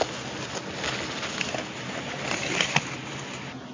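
Cardboard toy train being pushed by hand along the floor: a scratchy rustling and scraping with scattered light clicks, over a faint steady hum.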